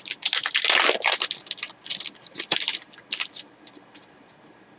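A trading-card pack wrapper crinkling as it is torn open and the cards are handled, with quick clicks and rustles. The crinkling is loudest about a second in, then thins to a few scattered clicks.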